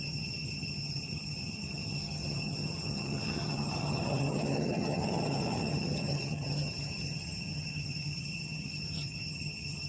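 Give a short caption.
Steady high-pitched insect drone.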